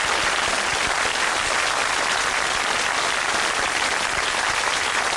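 Studio audience applauding steadily: many people clapping at once.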